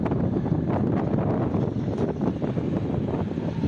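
Wind buffeting the recording microphone: steady, fairly loud low rumbling noise.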